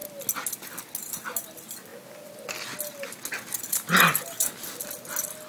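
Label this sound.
dog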